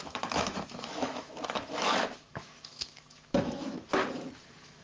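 Rustling and scraping as tools are handled in a plastic tool case, then two sharp knocks about half a second apart as a heavy chrome hand-lever hole punch is brought down onto the workbench mat.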